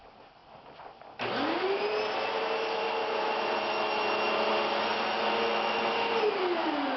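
Vacuum cleaner switched on about one and a half seconds in: the motor whine rises quickly to a steady pitch over a rush of air. Near the end it is switched off and the whine falls away as the motor spins down.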